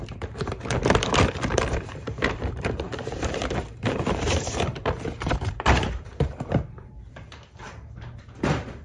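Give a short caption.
Plastic courier mailer bag crinkling and rustling as it is handled and cut open with a knife.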